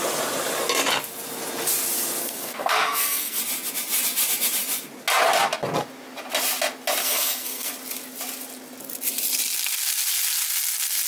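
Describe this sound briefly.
Kitchen work: clinks and knocks of a stainless steel steamer pot and metal utensils, and a steady sizzle of finely chopped pieces frying in a pan of oil.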